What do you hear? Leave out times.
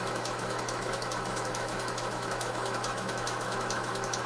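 Belt drive of a Brown & Sharpe No. 2 surface grinder running steadily, its motor and pulleys giving a constant hum with fast, even ticking over it.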